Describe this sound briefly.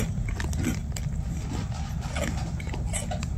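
A person chewing a mouthful of Buffalo Cheetos corn snacks: faint, irregular crunches.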